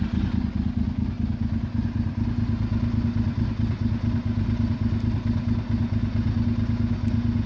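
A 2002 Honda RC51 SP2's 90-degree V-twin is idling steadily through a Yoshimura slip-on exhaust: a loud, even, low-pitched pulse with no revving.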